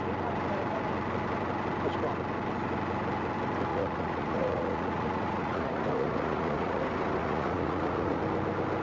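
Bulldozer's diesel engine running steadily, heard from aboard the machine.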